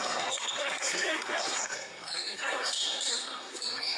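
Gym sounds during a basketball game: a ball bouncing on the hardwood with sharp knocks, high sneaker squeaks, and voices echoing in the hall.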